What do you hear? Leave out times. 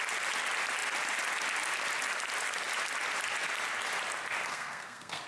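Audience applauding.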